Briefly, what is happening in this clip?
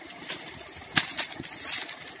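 Clear plastic garment packets crinkling and rustling as they are handled and flipped one onto another, with sharp crackles at irregular intervals over steady background noise.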